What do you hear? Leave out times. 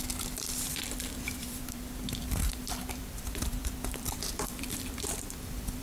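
A blade carving and cutting very dry, hard soap: irregular crunchy crackles and small clicks as the soap breaks away, thicker in a few spells. A faint steady hum runs underneath.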